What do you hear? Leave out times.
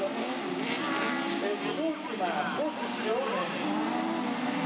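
Several 1600 cc autocross buggies racing together on a dirt track, their engines overlapping and revving up and down as they accelerate and lift for the corners.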